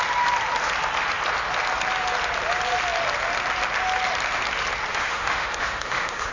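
Audience applauding steadily, with a few brief pitched tones over it; the clapping thins out near the end.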